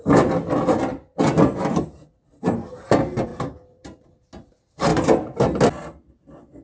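Replacement sheet-metal inner quarter-panel structure scraping and knocking against the Chevy Suburban's body as it is worked up into place, in four rough bursts of about a second each with small knocks between them.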